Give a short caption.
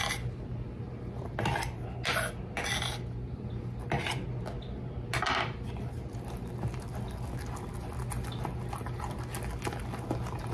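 A spoon and knife clinking and scraping against a glass mixing bowl as corn muffin batter is stirred and diced jalapeño is scraped in, in irregular clicks with a few sharper knocks.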